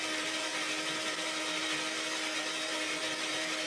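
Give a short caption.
Vitamix blender running flat out, blending leafy greens and coconut water into juice: a steady motor whine over a rushing noise, holding one pitch throughout.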